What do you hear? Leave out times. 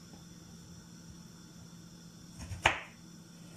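Kitchen knife cutting through fresh ginger and knocking on a wooden cutting board.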